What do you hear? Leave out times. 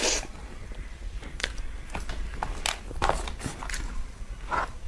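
Close-miked eating sounds of soft cream cake: irregular wet mouth smacks and chewing as spoonfuls of whipped cream and sponge are eaten.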